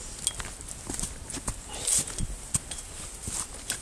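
Irregular clicks and knocks of steps and loose stones on a rocky trail, over a steady low rumble.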